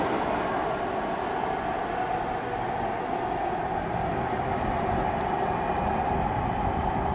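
Metro B Line subway train pulling out of the station and running off into the tunnel: steady rail and running noise from the departing cars, echoing in the underground station.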